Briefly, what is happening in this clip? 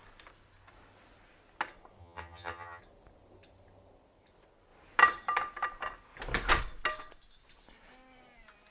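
An exterior door is handled with knocks and clicks.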